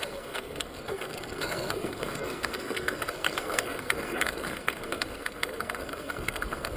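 Scattered small clicks and rattles from a carbon mountain bike's saddle and seatpost being worked by hand, over a faint steady background noise. The saddle clamp is broken.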